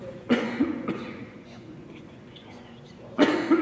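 A person coughing: two short fits of two coughs each, about half a second in and again near the end.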